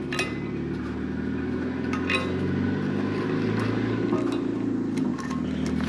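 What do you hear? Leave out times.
A few light metallic clinks and knocks as a Wico magneto is handled and set against a metal post, over a steady low hum that grows a little louder.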